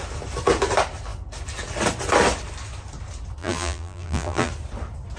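Cardboard boxes being handled and set on metal shelving: a sharp knock just under half a second in, a louder knock and rustle about two seconds in, then a few lighter knocks.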